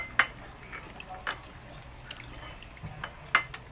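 Eating sounds of people eating by hand: wet smacking and chewing, with a few sharp clicks, the loudest just after the start and again near the end.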